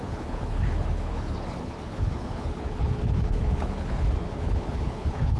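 Wind buffeting the microphone: an uneven low rumble that swells and fades.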